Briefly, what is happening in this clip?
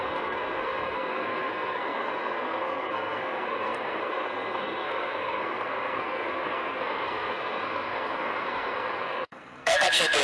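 Aerospatiale AS350B2 Ecureuil helicopter's turbine engine running steadily on the ground with a high whine before take-off.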